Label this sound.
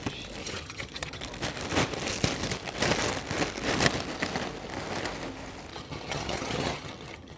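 plastic bag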